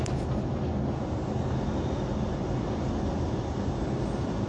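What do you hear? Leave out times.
Steady engine and road noise heard inside a semi-truck's cab cruising on the interstate.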